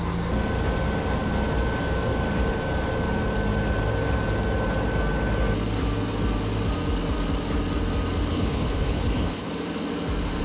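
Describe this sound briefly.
A treadmill belt and motor running under a LEGO Technic Ferrari race-car model as its wheels turn on the belt: a steady mechanical whirring hum.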